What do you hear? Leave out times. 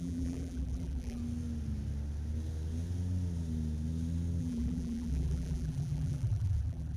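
Polaris RZR side-by-side engine revved hard over and over while stuck in a deep mud hole, its tyres spinning in the water, the pitch rising and falling repeatedly.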